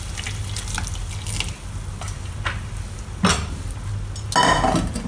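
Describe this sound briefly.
Hot water poured from a saucepan into a glass bowl of harusame noodles: a soft trickle and drips.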